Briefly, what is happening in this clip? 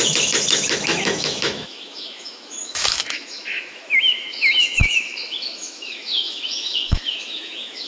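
Chirping birds and insects.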